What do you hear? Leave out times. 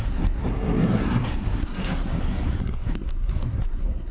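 Subaru WRX's flat-four engine heard from inside the cabin, revving up and dropping back again and again in short surges as the car is driven around a skidpan.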